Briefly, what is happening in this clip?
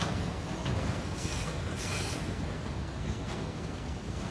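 A loaded freight train of autorack cars rolling past: a steady heavy rumble of wheels on rail with clickety-clack.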